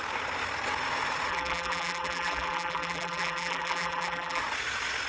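A vehicle running steadily: a continuous, even noise with no clear rhythm.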